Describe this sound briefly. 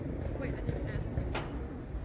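City street traffic.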